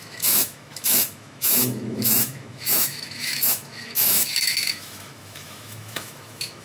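Aerosol spray-paint can sprayed in short hissing bursts, roughly one every half second to second, stopping about four and a half seconds in, as blue paint goes on in another light coat.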